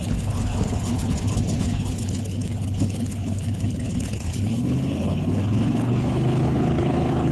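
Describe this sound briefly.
Freshly rebuilt Volvo Penta 5.7 V8 marine engine running on a test stand.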